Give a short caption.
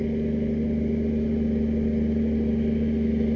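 An engine running steadily at constant speed, a low hum that does not change pitch.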